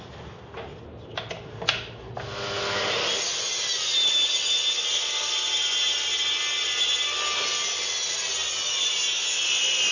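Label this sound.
track saw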